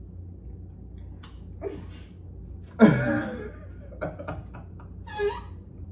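Two people laughing, with a loud burst of laughter about two and a half seconds in and shorter laughs after it.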